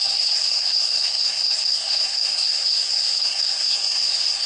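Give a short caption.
Crickets trilling in a steady night chorus: a high, fast-pulsing trill that never lets up, with a few fainter steady tones beneath it.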